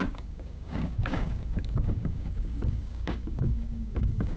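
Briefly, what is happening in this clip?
Upholstery twine drawn through hessian and stuffing with a curved needle while stitching the front edge of a seat. The sound is irregular rubbing and scraping, with a few longer, louder pulls.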